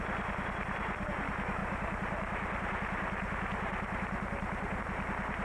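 Arena audience applauding steadily, with a low, rapidly pulsing hum underneath.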